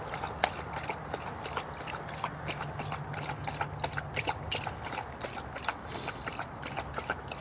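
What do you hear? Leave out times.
A thirsty dog lapping water from a bowl, a faint run of quick, repeated wet laps.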